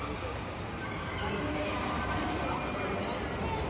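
KiHa 183 series diesel train pulling slowly into a station: a steady low engine rumble that grows gradually louder as it approaches, with a thin, high wheel squeal from about one and a half seconds in to about three seconds.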